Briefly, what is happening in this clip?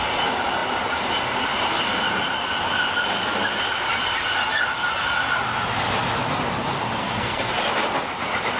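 Swiss Re 10/10 freight train, an Re 420 and an Re 620 electric locomotive working together, passing close by with a long intermodal train of container and trailer wagons.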